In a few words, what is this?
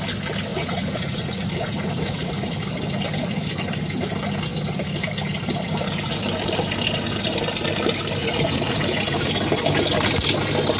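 running water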